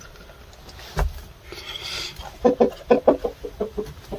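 Gamecock rooster clucking: a quick run of about eight short clucks, the first few loudest and the rest trailing off, with a soft thump about a second before.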